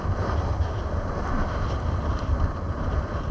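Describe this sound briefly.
Wind buffeting the microphone in a steady low rumble, with choppy water splashing against a concrete embankment.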